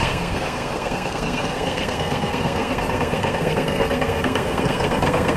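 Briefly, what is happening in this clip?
Komatsu D155A bulldozer's diesel engine running steadily while the machine works its tracks.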